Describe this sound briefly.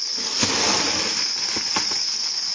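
A dense chorus of farmed crickets chirping, a steady high-pitched trill.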